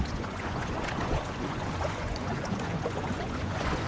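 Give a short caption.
Wind buffeting the microphone over water rushing along the hull of a sailboat under way, a steady noise with a few brief knocks.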